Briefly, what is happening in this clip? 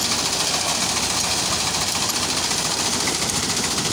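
Fiat tractor's diesel engine running as it pushes a front-mounted reaper through standing wheat, with the reaper's cutter bar clattering.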